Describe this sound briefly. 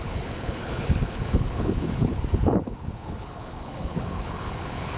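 Handling noise around a pickup truck: a run of scattered clicks and knocks with a few sharp strikes.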